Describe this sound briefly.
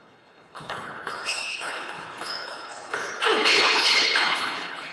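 Table tennis ball clicking off rubber-faced paddles and the table in several quick rallies, each hit a sharp click with a short ringing ping. The hits come in bursts of rapid back-and-forth exchanges, with quieter pauses between points.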